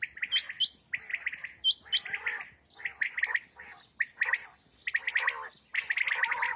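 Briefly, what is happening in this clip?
Several caged quails calling: rapid, overlapping short chirps, some sharp and high, others lower and fuller.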